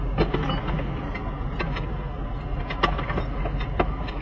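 Hand tools clicking and clinking against car front-suspension hardware: scattered sharp metallic knocks at irregular intervals over a steady low hum.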